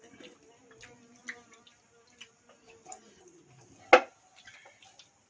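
Eating by hand from steel bowls of watery fermented rice (basi pakhala): fingers squelching and splashing in the rice water, with small clicks and mouth noises. One sharp knock about four seconds in stands out as the loudest sound.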